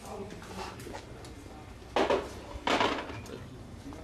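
Metal serving utensils knocking against plates and the serving dish as pasta is served from a cheese wheel: two sharp, loud knocks a little over two and about three seconds in.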